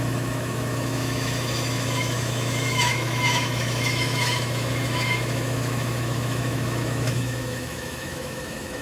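Benchtop band saw running with a steady low motor hum while its blade cuts a wooden board, with a few brief cutting sounds between about three and five seconds in. The hum dies away about seven seconds in as the saw winds down.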